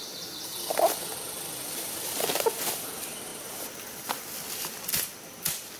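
Machete blade slashing through tall grass and weeds: rustling of stems at first, then four quick chopping swipes about half a second apart near the end.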